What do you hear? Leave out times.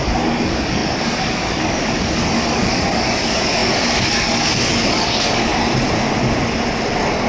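N700A Shinkansen pulling out of the station, its cars running past close by with a steady rumble of wheels and running gear that grows slightly louder.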